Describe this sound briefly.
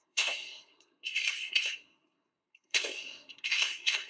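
Nerf Mega Cycloneshock foam-dart blaster being primed and fired over and over.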